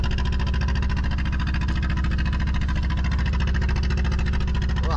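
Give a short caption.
A boat's engine running with a steady low drone.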